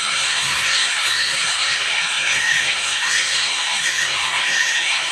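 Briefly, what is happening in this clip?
Handheld electric angle grinder with an abrasive disc grinding a steel katar blade: a steady, loud grinding with a faint whine.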